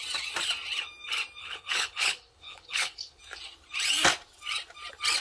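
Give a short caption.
Axial SCX24 1:24-scale crawler's tiny electric motor and gears whirring in a string of short throttle bursts as it climbs over logs, with tyres scraping on the wood.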